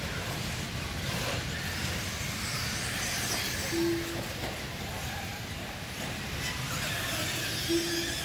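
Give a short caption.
Several nitro-powered RC truggies racing, their small engines making a steady high-pitched whine that rises and falls as they throttle up and back off.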